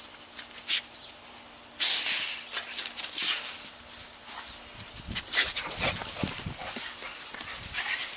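Pit bull snuffling and nosing in snow at close range: a few short, sharp bursts in the first half, the loudest about three seconds in, then softer rustling with some dull low thumps.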